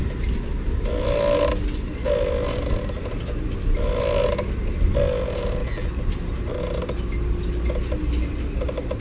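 Steady low rumble of wind on the microphone, with a short creak roughly once a second.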